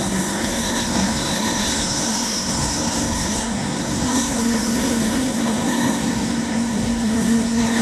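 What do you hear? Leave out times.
Bandsaw running and cutting curved fish shapes out of a softwood board, a steady machine hum with the cutting noise wavering as the wood is fed through the blade.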